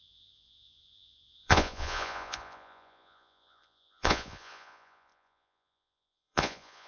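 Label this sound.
pistol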